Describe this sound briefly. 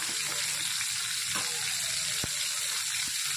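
Butter melting in hot oil in a kadai, sizzling with a steady frying hiss.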